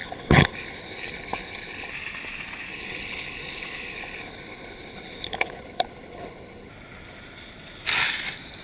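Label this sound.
waterfall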